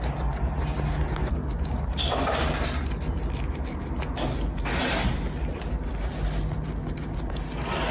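Guinea pig chewing and tearing fresh dill and spinach: a run of fine crunching clicks, with a few louder rustles of the greens.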